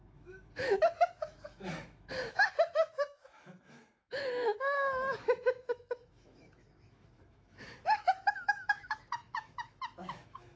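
A person laughing hard in repeated bouts of quick, breathy pulses, with a long, wavering high-pitched cry about four seconds in.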